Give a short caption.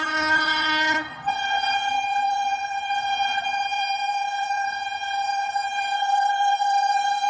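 An Indian Railways WAP-4 electric locomotive sounding its dual-tone horn as it approaches at speed.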